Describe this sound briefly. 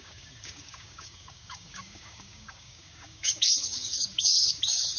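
Baby macaque giving a few short squeaks.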